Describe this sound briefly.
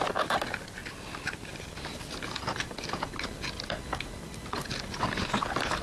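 Hands handling a studio monitor's amplifier circuit board and aluminium heatsink bracket while working it loose: irregular small clicks, taps and rattles.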